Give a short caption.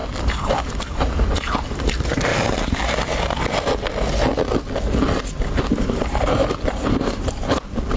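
Freezer frost crunching as a slab of it is bitten and chewed close to a clip-on microphone: a dense, unbroken run of crisp little crunches and crackles.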